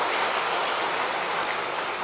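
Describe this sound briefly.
Audience applauding.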